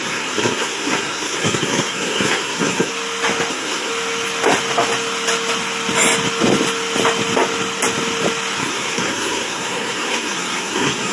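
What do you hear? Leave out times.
Scattered metal clinks and knocks from a homemade steel exhaust pipe being handled and offered up to a Honda motorcycle's engine.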